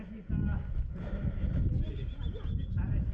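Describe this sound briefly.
Mountain bike rolling fast down a paved street: wind rushing over the camera and the knobby tyres humming on the asphalt.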